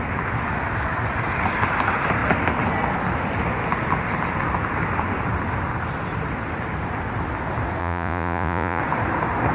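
Steady outdoor city noise: a continuous hum of traffic, with no single vehicle standing out.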